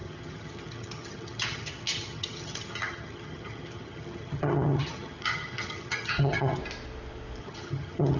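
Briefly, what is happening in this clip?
King crab legs being cracked open and handled: irregular sharp cracks, clicks and clatter of shell and utensils against dishes, some in quick clusters.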